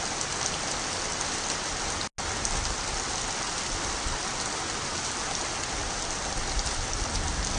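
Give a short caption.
Light rain falling steadily, an even patter with scattered ticks of single drops.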